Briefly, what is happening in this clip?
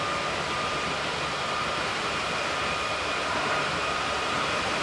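Keikyu 1700 series electric train running at steady speed: a continuous rumble of wheels on rail with a constant high whine.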